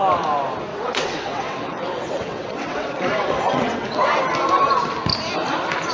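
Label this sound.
ball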